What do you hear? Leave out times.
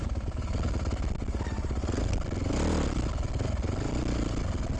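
Dirt bike engine revving up and down as it is ridden over rocky singletrack, heard loud from a helmet-mounted camera, with wind rush and the clatter of the bike over rocks.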